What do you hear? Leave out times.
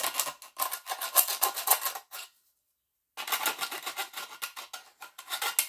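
A small file on a multitool rasping against the cut rim of a tin can in quick back-and-forth strokes.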